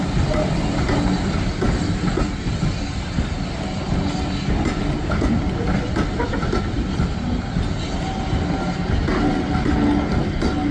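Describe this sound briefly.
Steam train passing close by.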